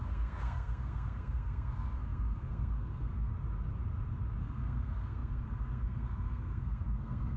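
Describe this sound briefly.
Steady low road and engine rumble inside the cabin of a Volkswagen Polo cruising on a motorway.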